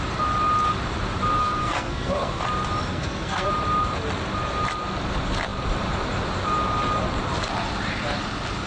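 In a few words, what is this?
reversing alarm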